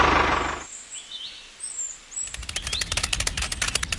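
An engine sound fades out within the first second as the toy tractor leaves the picture, followed by a few faint bird chirps. From about halfway, a fast, even run of light clicks begins.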